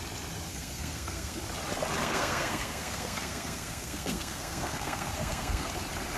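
Wind rumbling on the microphone over a soft, even hiss, with a swell of hissing about two seconds in and one sharp click a little after four seconds.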